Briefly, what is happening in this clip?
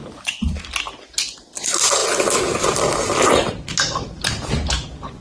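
Close-up eating of boiled crawfish: crunching and chewing on the shell-on pieces.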